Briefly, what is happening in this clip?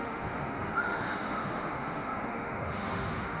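Ocean surf.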